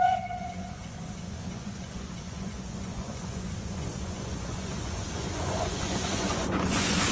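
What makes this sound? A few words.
steam train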